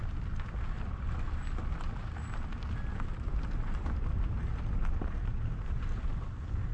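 Wind buffeting the microphone in a low, uneven rumble, with scattered crunching footsteps on a dry, stony forest path.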